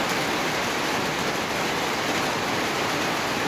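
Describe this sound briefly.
Large pot of rosogollas (chhena balls) boiling hard in sugar syrup: a steady, even frothing hiss.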